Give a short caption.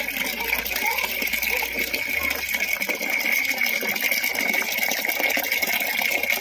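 Water from an outdoor tap pouring and splashing into a plastic tub already part full, with a steady high-pitched tone underneath.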